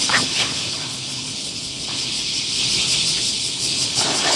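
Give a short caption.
Cicadas calling in chorus: a steady, high, hissing buzz.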